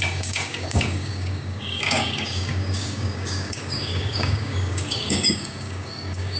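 Mustard seeds popping and crackling in hot oil in a kadai, with irregular sharp pops over a steady low hum. The popping is the sign that the oil is hot enough for the tempering.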